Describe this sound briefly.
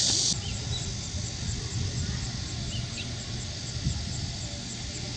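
Steady, high-pitched chorus of insects.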